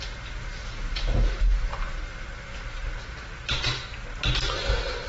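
A few faint computer clicks over quiet room tone, with a soft low thump in the first half and two sharper clicks later, less than a second apart.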